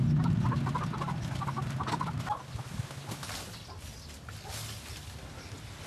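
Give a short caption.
Chickens clucking again and again.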